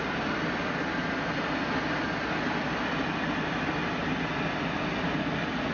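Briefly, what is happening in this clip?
Steady, unbroken street noise from traffic around a roadside stall, holding an even level throughout.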